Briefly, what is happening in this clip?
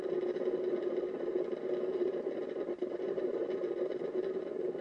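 A car's steady driving drone, thin and tinny with no bass, as if played back through a small speaker and re-recorded.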